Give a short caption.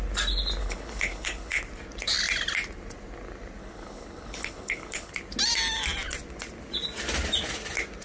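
Sharp clicks and taps in three short clusters.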